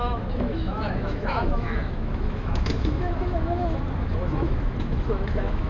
Houlong Station, 苗栗縣後龍鎮 - walking in the Station
walking in the Station